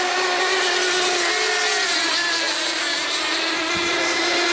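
Several radio-controlled model tunnel boats racing, their small engines making a steady, high buzzing whine at slightly different pitches. One engine briefly rises and falls in pitch about one and a half seconds in.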